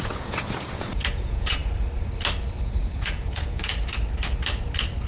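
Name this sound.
abacus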